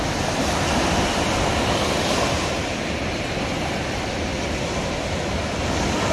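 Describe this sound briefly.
Ocean surf: small waves breaking and washing up a sandy beach.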